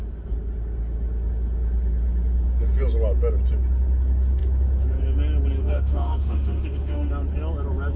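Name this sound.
truck cab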